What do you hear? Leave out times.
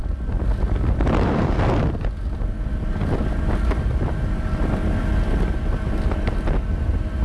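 Aeros 2 microlight aircraft's engine and propeller droning steadily in flight, with heavy wind buffeting on the microphone.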